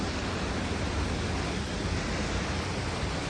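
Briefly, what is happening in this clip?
Steady rush of fast-flowing creek water tumbling through a small cascade, an even, unbroken noise.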